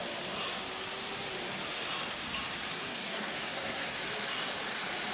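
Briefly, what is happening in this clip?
OO gauge model trains running along the layout's track: a steady rolling hum of small motors and wheels on rails, with the faint hubbub of the room behind.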